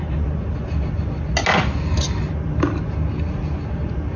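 A nearly empty mayonnaise jar held upside down over a bowl and shaken to get the last of it out: one sharp knock about one and a half seconds in, and two fainter knocks later, over a low steady hum.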